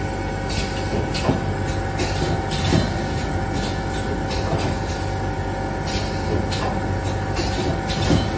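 Automatic premade paper bag flour filling and packing machine running: a steady mechanical hum with fixed tones, broken by frequent short hissing clacks from its moving parts.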